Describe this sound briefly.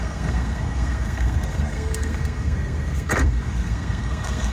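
BMW 320d Touring's 2.0-litre four-cylinder diesel idling steadily, a low even rumble.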